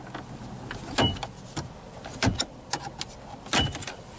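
Dodge Challenger's plastic dash bezel being pried off by hand: about four loud snaps, roughly every second and a quarter, as its retaining clips pop loose, with smaller plastic clicks and brief squeaks between.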